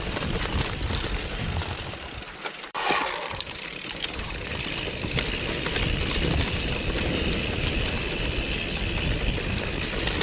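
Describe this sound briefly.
Mountain bike rolling along a gravel and concrete track.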